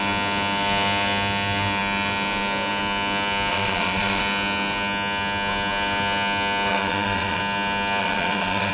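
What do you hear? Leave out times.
Corded electric pet clipper running with a steady hum while clipping a cat's long fur.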